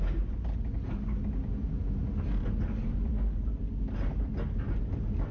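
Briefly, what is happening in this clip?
LiuGong excavator's diesel engine running steadily, heard from inside the cab, as the boom and bucket work through brush. Several sharp knocks and cracks stand out over the engine.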